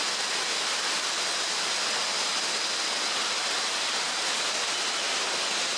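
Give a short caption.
Steady, even rush of falling water from the indoor rainforest's waterfall, unbroken throughout.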